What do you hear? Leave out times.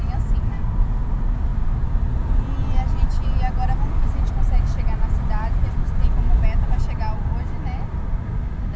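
Steady low rumble of road and engine noise inside the cabin of a moving car, with a woman's voice heard over it.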